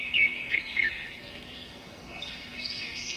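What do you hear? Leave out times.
Caged lovebirds chirping and chattering in shrill, high calls.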